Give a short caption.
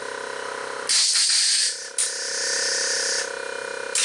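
Air-ride suspension being cycled: the solenoid valves let out repeated sudden blasts of hissing air, some long, some a quick stutter of short taps, as the airbags are filled and dumped. A steady electric hum runs underneath.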